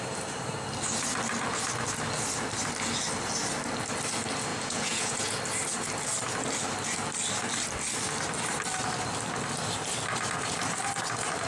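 A damp cloth rubbing and scrubbing over the wet clay surface of a freshly built mud stove to polish it smooth. The dense, scratchy rustle of quick strokes begins about half a second in and keeps going.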